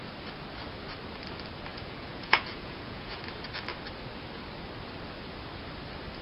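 Hand work on a blade set in a plastic tube while it is being snapped off flush with the tube. One sharp snap comes about two and a half seconds in, a few faint clicks follow just after, and a lighter snap comes near the end, over a steady hiss.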